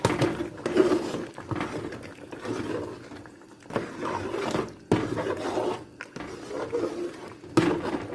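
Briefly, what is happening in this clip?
A pot of margoug stew bubbling steadily.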